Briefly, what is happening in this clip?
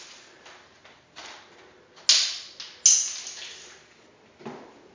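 Plastic clicks, knocks and scrapes from handling 8-foot LED tube lights and their end covers.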